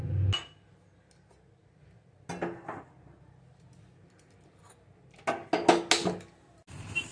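Stainless-steel pots and utensils clinking and clattering: a low hum cuts off with a click about half a second in, then two clusters of knocks follow, the louder one about five and a half seconds in, and a short hiss comes near the end.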